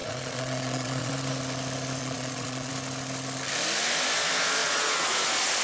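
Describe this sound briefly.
Truck engines revving hard under load, a diesel pickup and a lifted mud truck.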